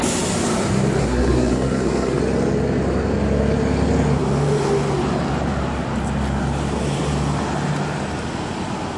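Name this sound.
siren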